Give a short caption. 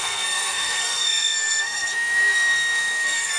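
Table-mounted wood router running at high speed with a steady whine while the edge of a walnut cutting board is fed past its bearing-guided bit.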